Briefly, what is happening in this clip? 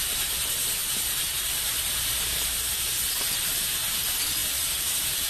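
Steady high-pitched hiss of recording noise.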